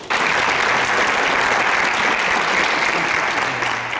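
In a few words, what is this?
applause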